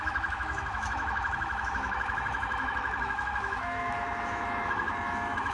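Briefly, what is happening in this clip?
Police car siren in a fast warble.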